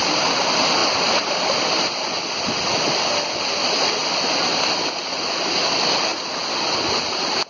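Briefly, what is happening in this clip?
Steady rush of a tall waterfall pouring down a cliff face.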